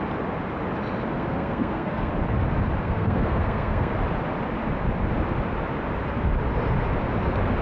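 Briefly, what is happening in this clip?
Fast river rapids rushing over rocks.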